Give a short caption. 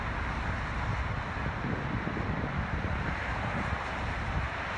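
Wind blowing on the microphone: a low, fluttering rumble over a steady hiss.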